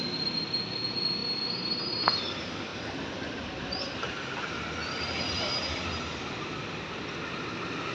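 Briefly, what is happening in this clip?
Cars and a Toyota HiAce minibus driving over a railway level crossing, with tyre and engine noise.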